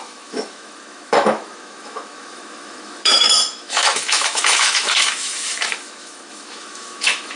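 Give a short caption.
Kitchen handling sounds as flour is measured out by eye into a container: scattered clinks and knocks of a container and utensils.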